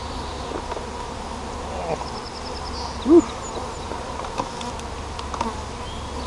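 Honey bees buzzing steadily around an open hive. About halfway through, a bee passes close to the microphone with a brief loud buzz that rises and falls in pitch, and a few light clicks follow.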